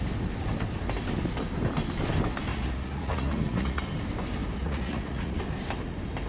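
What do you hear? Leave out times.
CSX freight train's cars rolling past at a grade crossing: a steady low rumble of wheels on rail, with frequent sharp clicks and clacks as the wheels cross the rail joints.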